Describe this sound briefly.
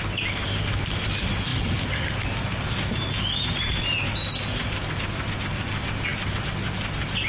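Guinea pig chewing and tearing fresh green grass.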